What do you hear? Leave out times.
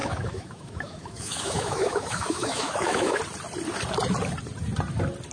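Shallow water sloshing and splashing in irregular bursts as a person wades and moves their hands and a metal basin through it.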